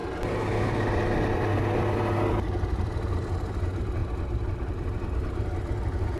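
Boat motor running steadily. It runs much louder for about two seconds starting about half a second in, then drops suddenly to a lower, even run.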